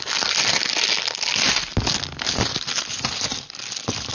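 A bag of 50p coins being opened and handled: the bag crinkling and rustling, with the coins inside clinking against each other in many small sharp clicks.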